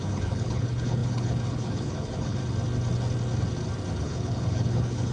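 Desktop PC starting up Windows 10 from a spinning-disk hard drive, with the case off: a steady, loud mechanical hum and whir from the drive and the cooling fans while the drive reads during boot.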